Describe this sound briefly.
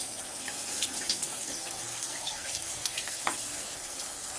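Shower water running steadily and splashing in a tiled stall, with scattered small drips and splashes.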